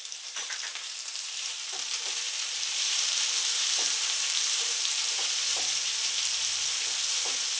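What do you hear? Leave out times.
Chopped tomatoes sizzling in hot oil with onions and green chillies in a frying pan.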